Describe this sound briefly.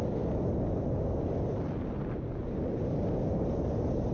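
Wind buffeting a GoPro Hero5 Black's microphone while skiing downhill at about 25–30 km/h: a loud, steady low rumble. The hiss of skis sliding on packed snow comes and goes over it.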